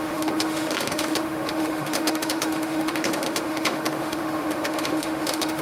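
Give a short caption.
Typing on a computer keyboard: a quick, irregular run of key clicks, with a faint steady hum underneath.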